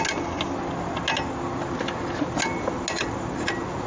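Metal clicks of a combination spanner being moved and tightened on the high-pressure fuel line nut of a Kia 2.0 CRDi diesel injector, about eight sharp clicks at irregular intervals.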